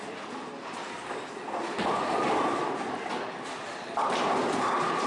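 Rumble of bowling balls rolling in a bowling alley, heard twice, each rumble lasting over a second, the second starting abruptly.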